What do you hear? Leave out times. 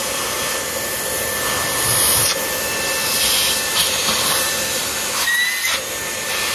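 Household vacuum cleaner running steadily, its nozzle sucking dust off an opened TV's circuit board.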